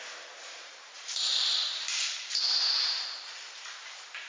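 Two sharp airsoft gun shots about a second apart in a concrete warehouse, each followed by a brief high-pitched squeal.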